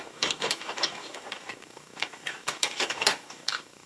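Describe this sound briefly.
Metal hand tools clinking and clattering against each other and the metal workbench top as they are rummaged through and picked up.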